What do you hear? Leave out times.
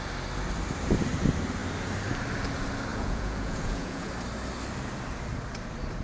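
Campervan engine and tyre noise heard from inside the cab while driving, gradually getting louder.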